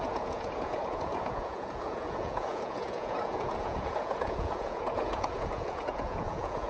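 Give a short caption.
A 1-inch-scale riding train's wheels rumbling and clattering along the track, heard from a riding car behind the locomotive.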